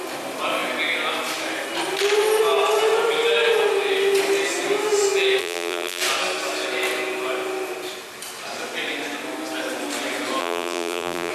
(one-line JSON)
{"title": "Baltic Mill", "date": "2010-06-10 17:30:00", "description": "Installation crews on motorized scissor-lifts", "latitude": "54.97", "longitude": "-1.60", "altitude": "10", "timezone": "Europe/London"}